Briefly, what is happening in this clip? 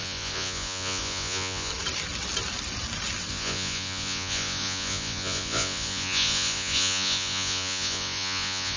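Takoyaki sizzling in the wells of a three-plate iron takoyaki grill as the balls are turned with a metal pick, with occasional light clicks of the pick against the plate.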